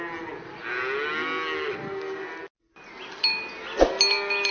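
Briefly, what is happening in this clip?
Cattle mooing over a steady clanking of cowbells.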